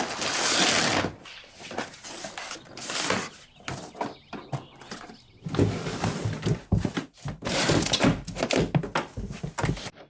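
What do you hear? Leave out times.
Cardboard vinyl record sleeves being handled and flipped through: irregular rustling and sliding with soft thunks.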